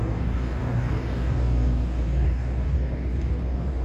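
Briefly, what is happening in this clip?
Large farm tractor's diesel engine running steadily as the tractor rolls slowly past at close range, a continuous low engine note with road and mechanical noise over it.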